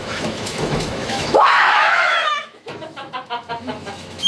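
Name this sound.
chicken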